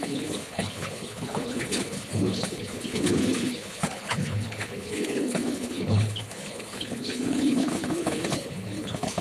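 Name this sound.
pigeon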